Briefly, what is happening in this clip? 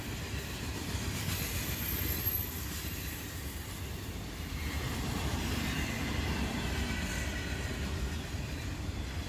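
Freight cars of a Union Pacific manifest train rolling past at speed: a steady heavy rumble with wheels clicking over the rail joints.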